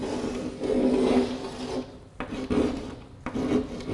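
Chalk scraping on a blackboard as curved lobes are drawn: long scratchy strokes, a brief break with a sharp tap of the chalk about two and a half seconds in, then more strokes.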